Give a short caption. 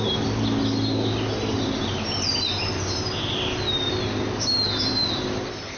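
Several short down-slurred bird chirps over a steady low background hum.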